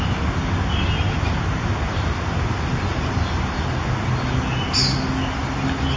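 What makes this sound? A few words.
bird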